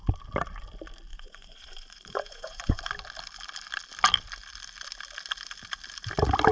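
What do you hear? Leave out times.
Water gurgling and sloshing close to the microphone, broken by irregular loud splashes.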